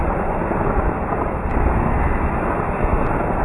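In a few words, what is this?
firework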